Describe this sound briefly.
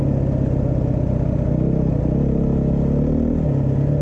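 2022 Beta 390 RR-S enduro motorcycle's single-cylinder four-stroke engine running under way, its pitch stepping up and down several times with throttle and gear changes.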